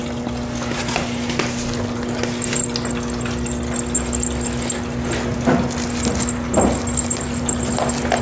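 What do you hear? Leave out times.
Ragdoll kitten's claws scratching and tapping at wooden louvered slats: scattered light clicks and scrapes.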